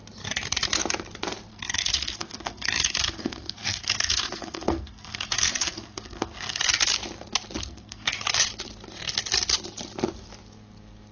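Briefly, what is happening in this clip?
A knife blade shaving and cutting a bar of dry soap: a scrape with each stroke as the soap crumbles into flakes.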